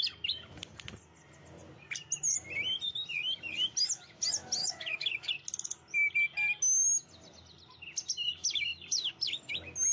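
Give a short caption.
Caged male tledekan gunung, a blue flycatcher, singing in full voice: a long run of varied high whistled phrases, quick trills and notes sweeping up and down, broken by short pauses.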